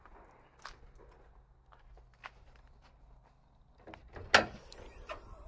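Toyota FJ Cruiser's bonnet being opened by hand: a few light clicks as the catch is worked, then one sharp knock, the loudest sound, about four seconds in as the bonnet is raised and propped.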